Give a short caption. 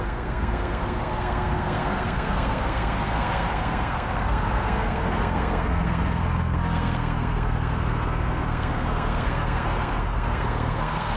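City street traffic: cars driving past with a steady hum of engines and tyres, and vehicles swelling louder as they pass close by a few times.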